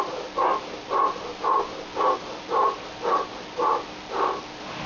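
A man's short, forceful breaths while doing belly pumps, nine in a row at about two a second, growing fainter toward the end.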